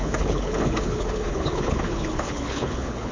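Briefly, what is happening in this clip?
Jeep Wrangler Unlimited Rubicon's V6 engine running at low revs on a rough trail.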